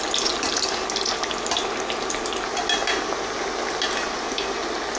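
Thin beef patties shallow-frying in hot vegetable oil in a cast iron skillet: a steady sizzle full of small crackles, with a few sharper ticks.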